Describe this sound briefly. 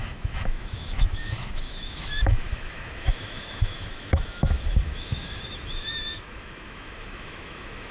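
A freshly landed black perch flopping and slapping on beach rocks.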